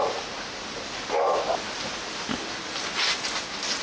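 Rottweiler puppy barking: two short barks, one at the start and another about one and a half seconds in, followed by a brief click about three seconds in.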